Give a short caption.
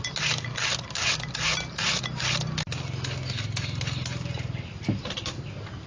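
Cleaver chopping on a wooden chopping block.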